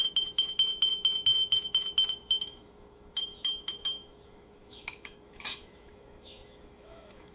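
Metal teaspoon stirring tea in a tulip-shaped glass, clinking quickly against the glass with a bright ring several times a second. The clinking stops about two and a half seconds in, followed by a few separate taps.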